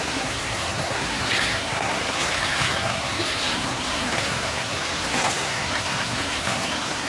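Shallow woodland creek running over rocks, a steady rush of water, with a few light clicks on top.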